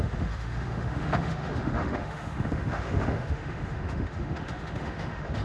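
Toyota Tacoma pickup crawling up a steep rocky trail: the engine runs with a steady low rumble while tyres crunch over loose rock and the truck knocks and rattles throughout, with some wind on the microphone.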